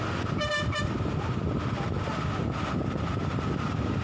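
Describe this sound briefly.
Steady engine and road rumble heard from inside a moving bus.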